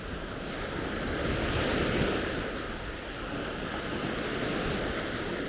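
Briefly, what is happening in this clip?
Baltic Sea waves breaking and washing up the sandy beach.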